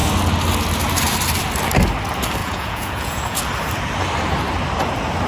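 A pickup truck door slams shut with one sharp knock about one and a half seconds in, over a steady low rumble that cuts off abruptly near the end.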